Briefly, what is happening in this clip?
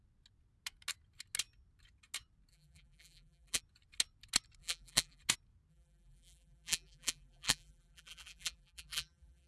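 Metal mortise door lock being worked by hand: many sharp, irregular metallic clicks and snaps of the lock mechanism, with some scraping of metal parts.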